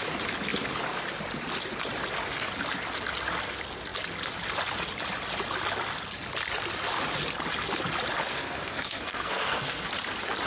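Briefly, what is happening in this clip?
Sea water splashing and lapping as a swimmer does front crawl, arm strokes slapping the surface over a steady wash of water.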